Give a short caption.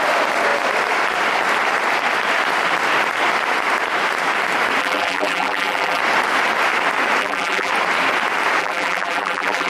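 Audience applauding steadily to welcome a performer onto the stage, a long, even round of clapping.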